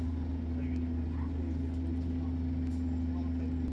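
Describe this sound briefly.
Steady drone of an Alexander Dennis Enviro200 MMC single-deck bus heard from inside the saloon, a constant low hum holding one pitch throughout.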